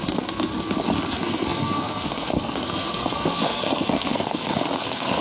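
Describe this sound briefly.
Industrial shredder running, its toothed cutter discs tearing and crunching through stuffed plush toys in a dense, continuous grind of small crunches.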